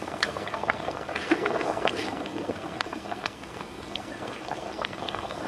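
A pot of chicken liver curry boiling and bubbling, with many small crackles, while a metal spatula stirs it and knocks against the metal pot.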